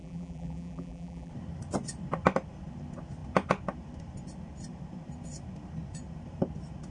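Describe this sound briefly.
Knife blade knocking on a bamboo chopping board as garlic cloves are cut, in scattered single strikes.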